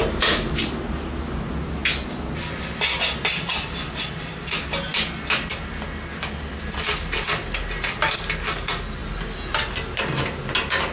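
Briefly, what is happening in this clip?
Metal clicks and rattles from an old Royal manual typewriter's carriage and mechanism being worked by hand, coming in irregular bursts.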